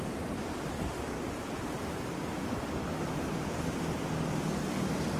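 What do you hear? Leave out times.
Ocean surf breaking and washing onto a beach.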